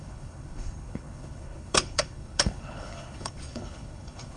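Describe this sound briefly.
A scatter of sharp clicks and taps, about eight, some in quick pairs, over a low steady rumble.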